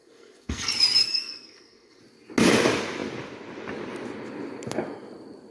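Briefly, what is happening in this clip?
Consumer fireworks.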